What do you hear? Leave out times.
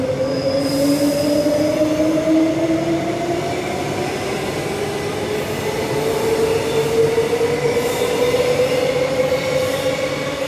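Queensland Rail electric train accelerating: its traction motors whine in several tones that climb steadily in pitch, over the running noise of wheels on rails.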